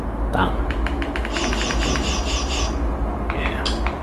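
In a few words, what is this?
button clicks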